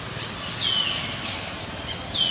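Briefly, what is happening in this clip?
Newborn pig-tailed macaque giving high-pitched cries, about five short calls that each drop in pitch, over a steady low hum.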